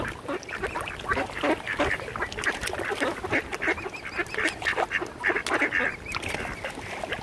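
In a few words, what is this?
duck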